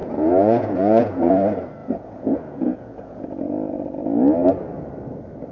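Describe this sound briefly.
KTM 250 EXC two-stroke enduro motorcycle engine at a steady idle.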